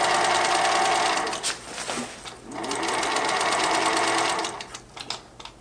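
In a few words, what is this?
sewing machine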